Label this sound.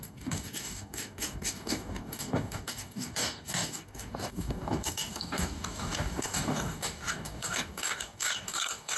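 grater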